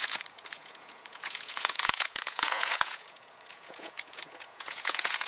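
A burnt, cracked laptop LCD panel being handled and pulled apart with rubber gloves: its plastic film sheets crinkle and crackle, with sharp clicks of broken glass, in three bouts with a quieter stretch in the middle.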